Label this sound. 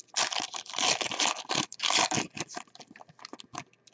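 card pack wrapper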